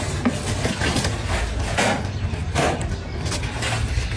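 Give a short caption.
Irregular knocks and clatters of hand work, about eight sharp hits spaced unevenly, over a steady low hum.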